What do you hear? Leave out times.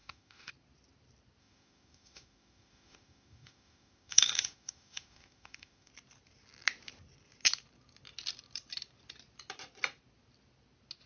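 Small plastic toy containers handled and opened by hand: scattered clicks, taps and crinkly rustles.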